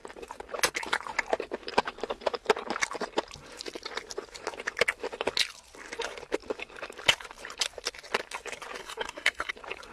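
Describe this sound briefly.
Close-miked chewing and biting of chicken: a steady run of rapid, irregular wet clicks and crackles from the mouth, with short pauses between bites.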